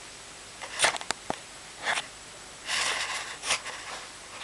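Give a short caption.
Handling noise from a handheld camera: a few short rustles and several sharp clicks close to the microphone over a faint steady hiss.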